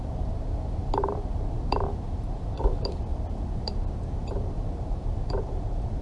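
American robin's beak pecking at a terracotta saucer as it picks up live mealworms: about nine sharp clicks at irregular intervals over a steady low background hum.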